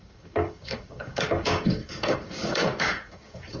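Metal parts of a dismantled ERA multi-point door lock centre case clicking and scraping as the part worked by the euro cylinder's cam is pushed down into the locked position. It is a string of about eight short clicks and scrapes, starting about half a second in.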